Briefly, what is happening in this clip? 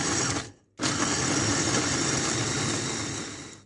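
Electric mini food chopper grinding Oreo biscuits into crumbs.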